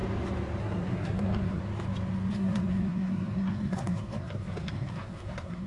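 A steady low engine hum, fading slightly, with light clicks and scratches of puppies' claws on the concrete block and doghouse floor in the second half.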